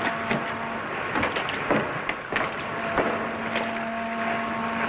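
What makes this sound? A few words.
ship horn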